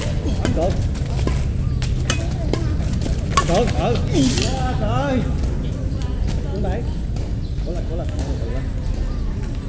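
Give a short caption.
Badminton rackets striking a shuttlecock during a rally: a string of sharp hits.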